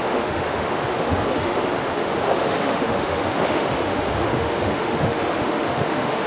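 The Virgin River flowing: a steady rush of moving water.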